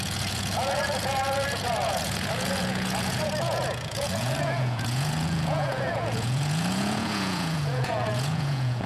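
Demolition derby car engines running, one revving up and down several times over the steady sound of idling engines.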